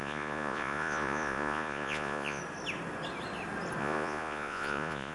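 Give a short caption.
Birds chirping and calling again and again.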